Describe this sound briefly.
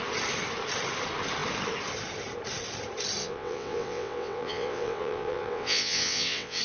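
Wood lathe spinning a large cylindrical wood blank while a hand-held turning tool cuts and scrapes it.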